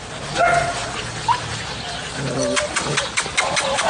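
German shepherd puppies giving short yips and whimpers. About three-quarters of the way in, a quick run of sharp clicks starts, about five a second.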